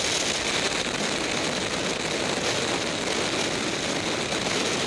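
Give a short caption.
Suzuki Bandit motorcycle cruising at steady highway speed, heard from a bike-mounted camera: a constant rush of wind, engine and road noise that does not change.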